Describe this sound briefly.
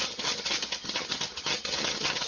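Ground fountain firework crackling, a dense run of rapid small pops as it sprays sparks.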